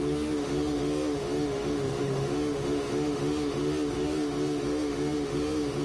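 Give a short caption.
Honda Win motorcycle's small single-cylinder engine running, having started again after its flooded spark plug was dried.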